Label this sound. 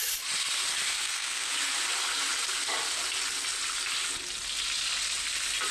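frying fish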